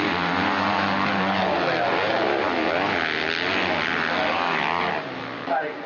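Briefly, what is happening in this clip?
Enduro motorcycle engines running and revving on a dirt track, several at once, their pitch rising and falling continually as the riders accelerate and back off.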